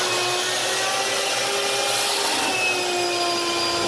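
Wet vacuum running steadily with a whining motor, sucking standing water off a flooded floor through its hose and nozzle; a brief louder rush of air and water about two seconds in.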